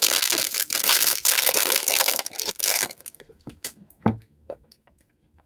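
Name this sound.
plastic wrap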